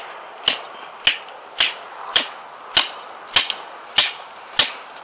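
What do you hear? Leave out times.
Wooden baton striking the spine of a large knife, driving the blade down through a green red shank stick to split it.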